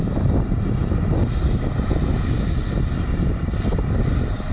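Combine harvester running steadily as it harvests soybeans: a continuous low rumble.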